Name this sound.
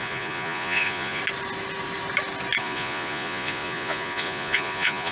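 rotary tool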